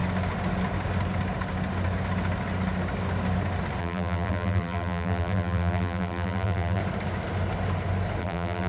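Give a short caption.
Kubota DC70 combine harvester working through standing rice: its diesel engine runs at a steady, even hum with the cutting and threshing gear turning over.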